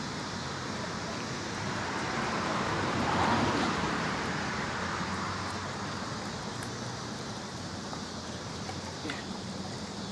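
Steady hiss of a vehicle passing on a wet road, swelling to a peak about three seconds in and fading again, with a few faint clicks later on.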